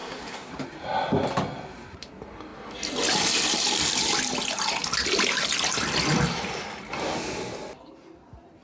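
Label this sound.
water tap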